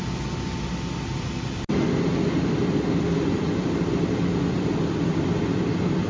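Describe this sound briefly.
Steady jet-engine and airflow roar heard inside the cabin of a Boeing 757-200 in flight on descent, with a low drone.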